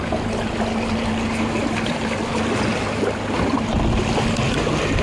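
Yamaha outboard idling with a steady low hum, over water slapping and splashing against the boat's hull. A single thump about four seconds in.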